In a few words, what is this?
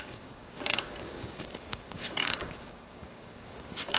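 ratchet wrench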